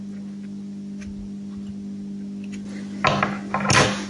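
Hands handling fishing line while tying a hook onto a leader: a few short clicks and rustles in the last second and a half, the loudest just before the end, over a faint steady low hum.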